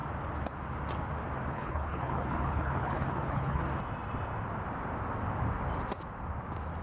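Steady outdoor rumble of road traffic, with a few sharp ticks on top; about six seconds in, a crisp strike of a racket on a tennis ball as a serve is hit.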